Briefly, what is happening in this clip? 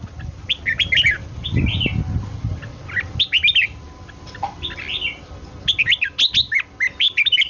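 Red-whiskered bulbul singing.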